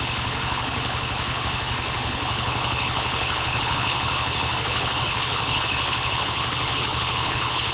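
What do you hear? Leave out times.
Large sawmill band saw running steadily, its blade cutting through a log slab, with a deep, even hum from the machine's drive under a continuous hiss of sawing.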